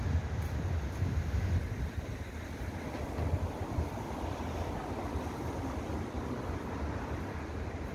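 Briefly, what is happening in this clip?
Steady outdoor city ambience: a low, fluctuating rumble of distant traffic mixed with wind buffeting the microphone.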